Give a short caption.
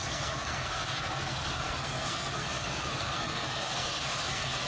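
Burning matchsticks hissing as the fire spreads through a matchstick model.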